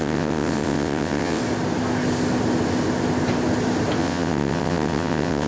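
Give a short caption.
Box truck burning fiercely, a steady rushing noise of flames with a constant low engine hum underneath.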